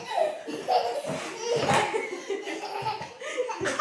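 A woman and a small child laughing heartily together in bursts, with a knock about two seconds in.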